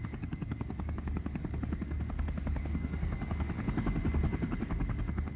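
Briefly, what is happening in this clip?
Attack helicopter.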